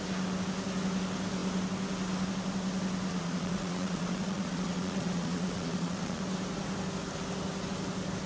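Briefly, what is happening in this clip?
A steady low machine hum at the ship lift.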